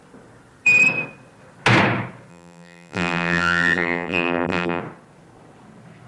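Metal latch and hatch on a furnace door being worked open. A sudden clank with a short metallic ring about a second in, a second clank a second later, then a longer grinding scrape with squealing metal and a couple more knocks, fading out before the end.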